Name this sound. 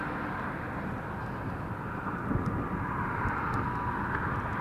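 engine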